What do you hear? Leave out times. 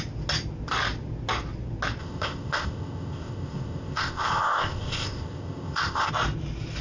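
A kitchen knife cutting bell peppers into cubes on a cutting board: irregular sharp taps of the blade hitting the board, some with a short crunching, scraping stroke through the pepper, and brief pauses between runs of cuts.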